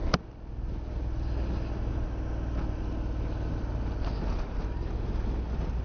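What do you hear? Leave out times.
Honda NC750X's parallel-twin engine running under wind noise on the microphone as the motorcycle rides along.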